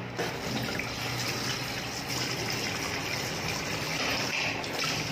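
Water running from a washbasin tap in a steady trickle as a child's mouth and face are rinsed at the sink, with a few short, louder sounds near the end.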